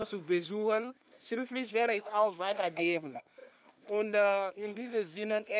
A sunny Allotment-garden near the tiny River Aase in Hamm/ Westfalen. Many African people, their friends and families are gathering, eating, drinking, dancing, and perhaps meeting each other for the first time. It’s the “know me, I know you” party of the newly-formed Yes Africa Verein. The founders and board members of the organization Nelli Foumba Saomaoro and Yemi Ojo introduce themselves and the organization and welcome everybody to get involved. While the party is getting into full swing, Nelli makes a couple of interviews with members and guests. Two samples are presented here.